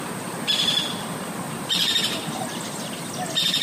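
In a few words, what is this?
bird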